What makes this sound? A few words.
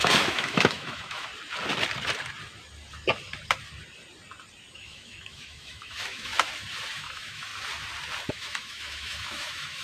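rustling leaves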